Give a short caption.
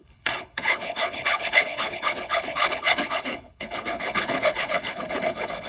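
Hacksaw blade cutting through a magnesium water-heater anode rod: rapid back-and-forth sawing strokes in several long runs with brief pauses between them.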